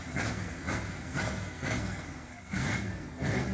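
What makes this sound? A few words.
car engine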